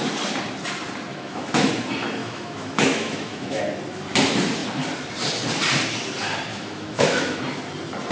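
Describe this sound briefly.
Boxing gloves landing punches and blocks in sparring.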